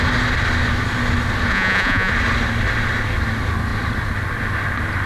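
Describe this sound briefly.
Motorcycle on the move, heard from a camera on its handlebars: wind rush over the microphone with the engine's low running hum underneath.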